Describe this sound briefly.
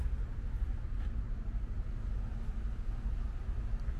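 Road traffic on a slushy winter street.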